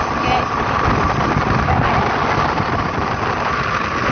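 Motor scooter riding along a street: the engine runs steadily with a thin steady whine over it, while wind buffets the microphone. A single thump about two seconds in.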